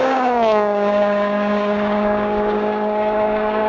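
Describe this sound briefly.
Ford Fiesta RS WRC rally car's turbocharged four-cylinder engine running hard at high revs.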